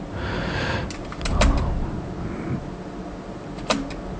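A few faint, sharp clicks at a computer desk, about four of them scattered over the first four seconds, over quiet room tone.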